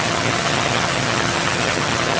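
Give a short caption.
Steady background hiss with a low, even hum and a faint thin tone above it, unchanged throughout.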